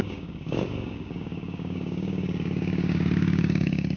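1995 Harley-Davidson Heritage Softail Classic's 80 cubic inch Evolution V-twin idling through Rush slip-on mufflers, with a steady pulsing beat.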